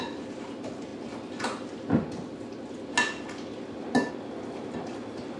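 A utensil clinking against a glass mixing bowl while stirring thick guacamole. About six sharp knocks come at uneven intervals, a few of them ringing briefly.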